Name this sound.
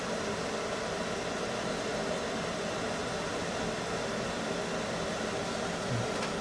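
background hum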